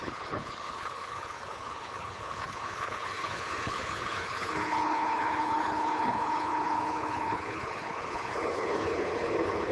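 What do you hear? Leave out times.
Express passenger train running at speed, heard from an open coach door: steady rail and wheel noise with rushing air.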